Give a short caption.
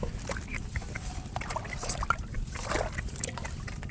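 Shallow muddy water splashing and sloshing in irregular short bursts as hands and a fish move in it.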